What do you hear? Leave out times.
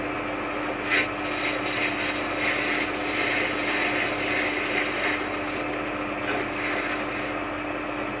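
Myford ML7R lathe running steadily with a hum while its tool faces down the centre boss of a gunmetal flywheel, the scraping cut coming and going.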